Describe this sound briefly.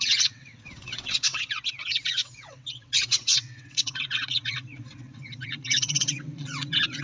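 A flock of budgerigars chattering and warbling in repeated bursts of fast, high chirps, with short pauses between the bursts.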